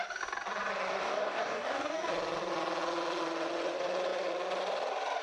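Cordless drill spinning a small toothed circular saw blade through a plastic oil bottle: a steady rasping cutting noise over the motor's whine. It stops suddenly near the end.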